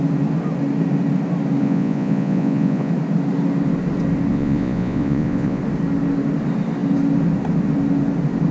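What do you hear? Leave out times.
A boat motor running steadily.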